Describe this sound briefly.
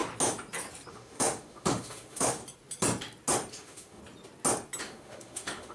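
Hand hammer blows on red-hot steel on an anvil, forging a ball peen hammer head.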